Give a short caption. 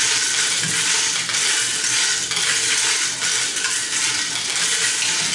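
Small black LEGO pieces rattling inside the turning plastic mixer drum of a LEGO Technic 42112 Concrete Mixer Truck and clattering down its chute into a clear bowl, in a continuous stream.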